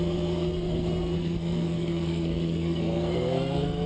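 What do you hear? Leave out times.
2003 Suzuki GSX-R1000 K3's inline-four engine running at a steady note while cruising slowly, heard from on the bike.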